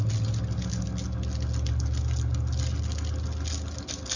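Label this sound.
plastic sheet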